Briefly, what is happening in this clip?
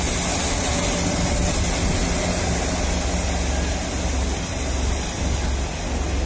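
Northern Class 158 diesel multiple unit's underfloor diesel engines running with a steady low hum and rail hiss as the train moves away along the track, fading steadily into the distance.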